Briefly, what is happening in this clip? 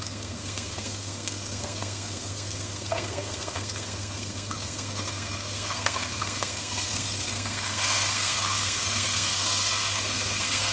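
A beef steak sizzling in olive oil in a nonstick pan.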